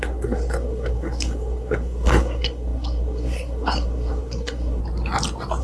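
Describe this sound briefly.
Close-miked chewing of a cheesy pizza slice: soft wet mouth clicks and small crunches of crust.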